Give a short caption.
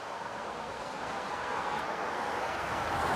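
A car passing on the road.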